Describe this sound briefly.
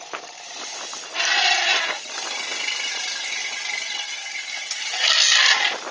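African elephants in a herd giving loud, hissy blasts through their trunks, about seven of them.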